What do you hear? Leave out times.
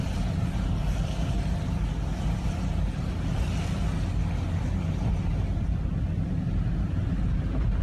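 Interior noise of a car driving slowly on a wet street: a steady low rumble of engine and tyres inside the cabin, with a fainter hiss above it.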